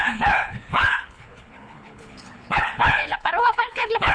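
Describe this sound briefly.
A dog barking and yipping in play, in four short bouts.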